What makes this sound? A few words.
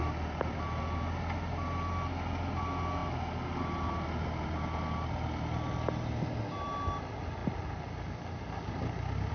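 reversing alarm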